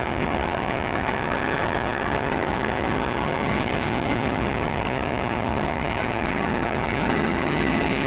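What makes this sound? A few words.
jet engine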